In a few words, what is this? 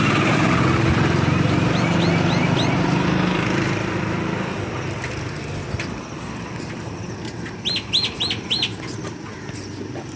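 vehicle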